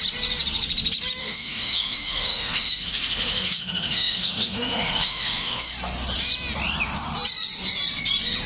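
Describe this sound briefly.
A crowd of parakeet chicks calling at once: a dense, continuous chorus of shrill squawks and chirps.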